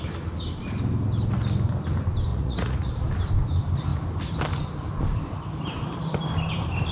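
Woodland songbird singing: a quick run of short, falling high notes through the first half, and another burst near the end. Footsteps on a forest path fall now and then underneath.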